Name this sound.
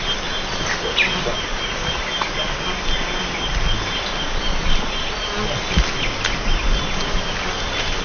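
forest ambience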